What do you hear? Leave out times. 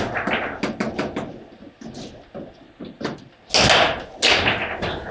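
Foosball table in play: sharp clacks and knocks of the ball and the plastic players on the rods, coming in clusters.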